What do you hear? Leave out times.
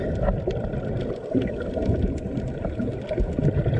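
Underwater sound through a camera housing.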